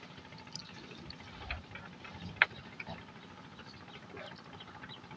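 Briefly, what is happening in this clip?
Light knocks and rustling of a fishing net being hauled hand over hand onto a wooden boat.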